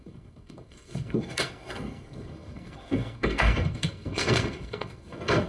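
Doors being shoved open: a series of sharp knocks and clacks, the loudest with a deep thud about halfway through.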